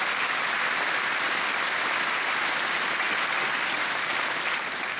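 Audience applauding, a steady mass of clapping that eases off slightly near the end.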